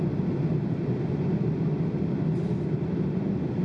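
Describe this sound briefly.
Steady cabin noise inside a Boeing 787 in flight, heard from a window seat over the wing.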